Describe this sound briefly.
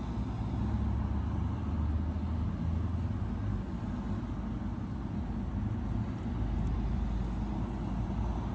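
Low, continuous rumble of road traffic, with vehicle engines running nearby.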